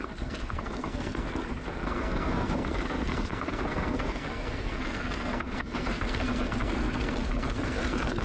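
Mountain bike rolling fast down a dry dirt trail, heard from a handlebar-mounted camera: a steady rush of wind on the microphone, with tyres crunching over the dirt and the bike rattling over rough ground.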